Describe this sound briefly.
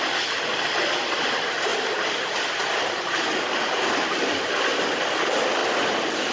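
A swimmer's arm strokes and flutter kicks splashing and churning the water in a pool.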